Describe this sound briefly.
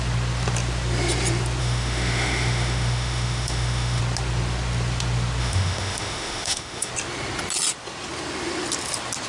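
Sharp clicks and light taps of small plastic and metal camera parts being handled on a metal work surface.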